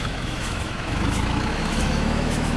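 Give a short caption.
Diesel engine of a Thaco Forland truck loaded with logs, running hard as it climbs a steep dirt track.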